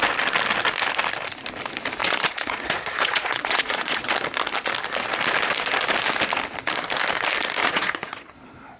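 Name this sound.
plastic bag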